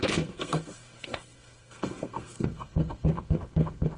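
Clear acrylic stamp block dabbed onto an ink pad: a few knocks at first, then about two seconds in a run of quick taps, about five a second.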